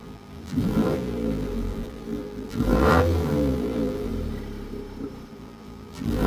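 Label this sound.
car exhaust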